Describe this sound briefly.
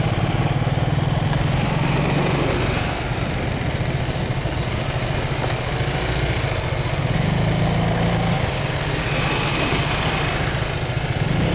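Motorcycle engines running while riding on a paver-stone road.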